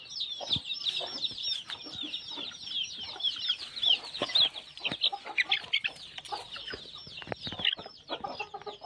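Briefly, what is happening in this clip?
A flock of young chickens peeping over and over in short high chirps as they feed, with many sharp taps of beaks pecking mash from a plastic plate.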